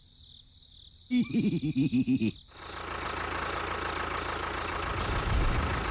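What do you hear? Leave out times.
A few sharp clicks, a short falling pitched tone and a brief warbling sound.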